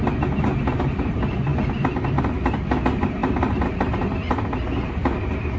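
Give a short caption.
Electric commuter train running at speed, heard from inside the front car: a steady, loud rumble of wheels on rail, with frequent clicks as the wheels cross rail joints.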